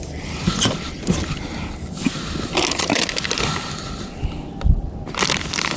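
Plastic soft-bait bag crinkling in the hands, in short rustling bursts, the loudest about two and a half seconds in and again about five seconds in.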